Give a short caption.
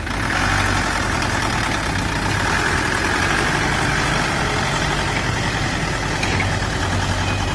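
Small dump truck's diesel engine running steadily.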